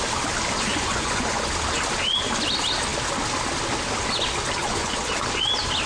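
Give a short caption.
Water trickling steadily down a rock face in a thin waterfall.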